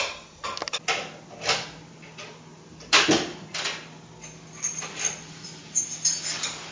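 A series of irregular knocks and clatters at a door, with keys jangling near the end, as the front door is worked open.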